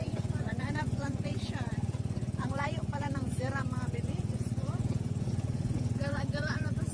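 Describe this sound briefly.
Engine of a moving vehicle running with a steady low drone, heard from inside it, with people talking over it.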